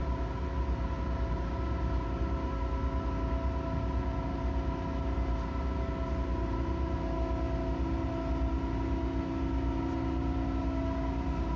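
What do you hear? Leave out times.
Steady drone of a ship's machinery heard on deck while under way: several steady hum tones over a continuous low rumble.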